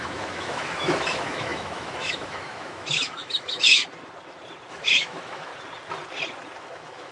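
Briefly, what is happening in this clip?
Gulls calling, short cries scattered over a steady background hiss.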